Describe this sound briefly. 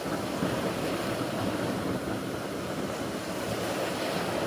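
Wind and rough, choppy estuary water making a steady rushing noise, with wind on the microphone.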